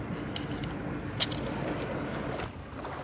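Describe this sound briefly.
Water lapping and sloshing, with many small irregular clicks and knocks.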